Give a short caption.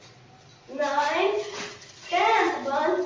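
A voice calling out short syllables in bursts.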